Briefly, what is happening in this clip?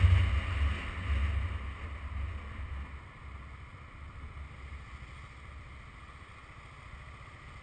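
Wind noise on a motorcycle camera's microphone.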